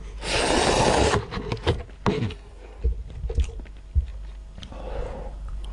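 Close-miked eating: a loud slurp of cup instant noodles about half a second in, then chewing, with chopsticks clicking and scraping against the bowls as a piece of fried pork is picked up and bitten.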